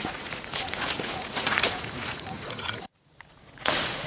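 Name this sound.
rustling foliage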